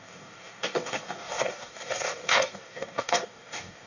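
A cardboard mailer box being opened by hand: irregular rustling and scraping of the flaps, with two sharper knocks in the second half.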